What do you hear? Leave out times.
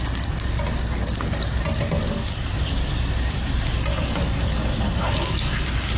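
Stuffed flatbreads frying in shallow vegetable oil in a pan on medium-low heat: a steady sizzle, with sharp clicks and pops scattered through it.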